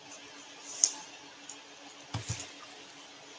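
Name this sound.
puzzle cube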